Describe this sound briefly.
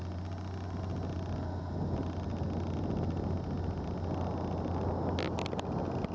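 L-19 Bird Dog tow plane's piston engine running steadily as the plane rolls along the runway, with wind noise on the microphone.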